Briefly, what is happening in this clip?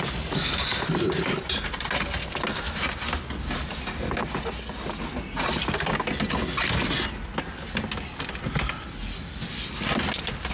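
Hands working behind a car's dashboard as a USB cable is pushed through: scattered plastic clicks and knocks with rustling of cable and wiring.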